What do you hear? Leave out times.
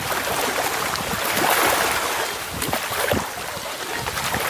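Lakeshore ambience.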